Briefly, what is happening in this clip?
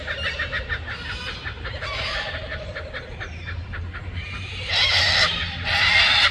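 Laughing kookaburra calling.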